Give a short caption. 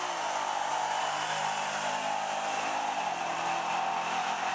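Nitrous-equipped 1969 Chevy pickup's engine revving hard.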